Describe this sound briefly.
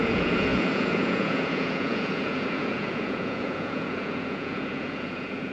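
A metre-gauge freight train's wagons rolling along the track as a steady rumble. It fades slowly as the train moves away.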